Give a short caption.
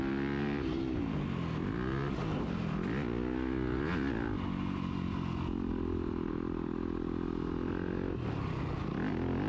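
Motocross dirt bike engine ridden hard, its pitch climbing and dropping over and over as the throttle is opened and shut through gear changes.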